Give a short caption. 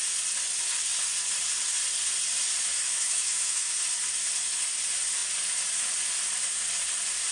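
Chicken and potatoes frying in oil in a pan, a steady high sizzle, as pieces of fried marinated chicken are added one by one with tongs.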